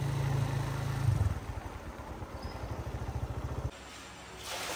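An engine running with a steady low hum, then idling with an even pulsing beat from about one and a half seconds in, which cuts off abruptly near four seconds; a short hiss follows near the end.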